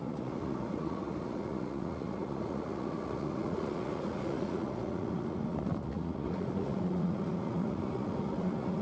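Cab noise of a Renault Premium 450 lorry driving on a village road: a steady diesel engine drone with road noise, its hum growing a little stronger in the second half.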